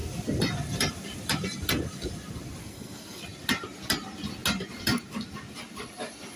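A train of passenger coaches rolling past close by: a steady rumble of wheels on the rails with irregular clicks and clunks from the wheels and bogies.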